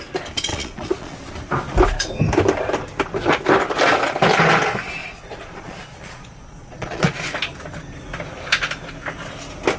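Hands and tools at work: scattered clicks, knocks and rustling, with a denser scraping, hissy stretch about four to five seconds in.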